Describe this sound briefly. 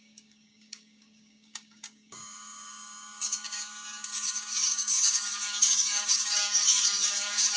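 A few sharp clicks as the 3D-printed plastic part is handled and trimmed.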